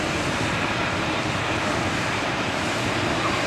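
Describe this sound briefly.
The four jet engines of a Boeing 747-400, loud and steady, as the airliner rolls out along the runway after landing. A continuous roar with a few faint steady whistling tones, swelling slightly now and then.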